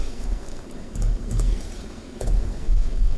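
A few faint computer keyboard keystrokes as a date is typed into a form field, clustered around the middle.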